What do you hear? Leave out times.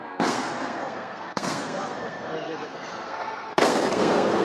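Aerial firework shells bursting.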